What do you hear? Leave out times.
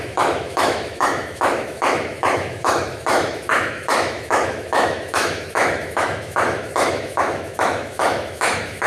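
Jump rope in steady use.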